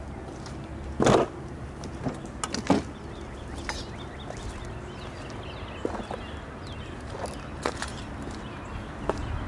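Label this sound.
ambient noise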